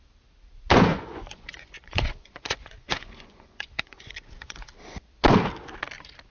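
Spencer lever-action repeating rifle, firing its .56 rimfire cartridges: two shots about four and a half seconds apart. Between them come sharp metallic clicks as the lever is worked to feed the next round and the hammer is cocked.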